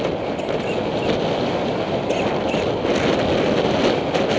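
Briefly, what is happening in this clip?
Wind rushing over a bicycle helmet camera's microphone as the rider rolls along, a steady noise that swells and eases.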